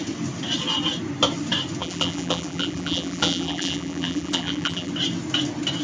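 Metal spatula scraping and tapping against a heavy black Chinese wok, about two to three strokes a second, as minced ginger is stirred in hot oil with a faint sizzle. A steady low hum runs underneath.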